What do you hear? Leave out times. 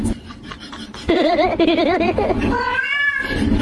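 Domestic cat yowling.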